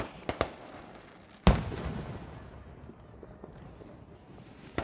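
Fireworks exploding: a few sharp cracks in the first second, then one big boom about one and a half seconds in that rolls away in a long echo, and a quick cluster of cracks near the end.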